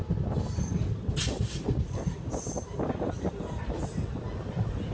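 Passenger train running over jointed track, heard from an open coach door: a steady rumble with irregular wheel-on-rail knocks, and several brief high-pitched wheel squeals. A diesel-hauled passenger train passes on the adjacent track.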